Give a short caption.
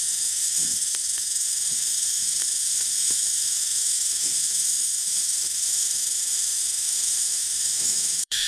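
Loud, steady chorus of forest insects, a high buzzing spread over several pitch bands.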